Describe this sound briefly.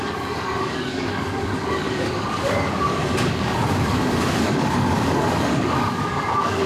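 Double-stack intermodal freight train's well cars rolling past.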